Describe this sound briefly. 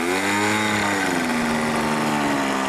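O.S. 50SX two-stroke glow engine of a model aircraft on a ground run-up before flight.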